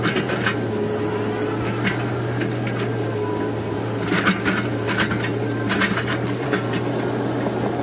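Komatsu PC130F excavator's diesel engine running steadily under digging load, heard from inside the cab, with a number of short sharp knocks and clanks scattered over the steady hum.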